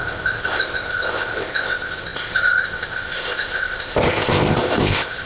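Undergrowth brushing and crackling as someone pushes through dense brush, loudest about four to five seconds in, with faint distant baying of griffon vendéen hounds and a faint steady high ringing behind it.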